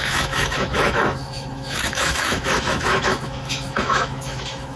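Purple cabbage being sliced very thin, a run of rasping cutting strokes in short bursts, with a sharp knock about four seconds in.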